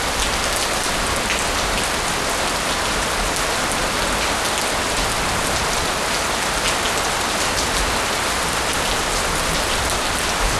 Rain at Gairal FRH, Corbett Tiger Reserve
From the March-April 2009 Corbett Tiger Reserve field trip. Light rain and thunder on the banks of the Ramganga river.
Uttarakhand, India, 3 April 2009, 07:05